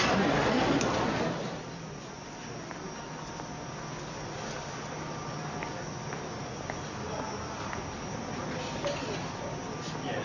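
Market crowd ambience: background chatter and voices of passers-by, louder in the first second or so and then falling to a steady lower murmur, with a faint steady high tone and occasional small clicks.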